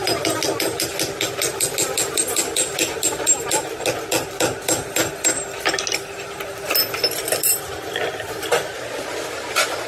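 Hammer striking metal in a fast, even run of ringing blows, about five a second, for over five seconds. It then slows to a few scattered single blows.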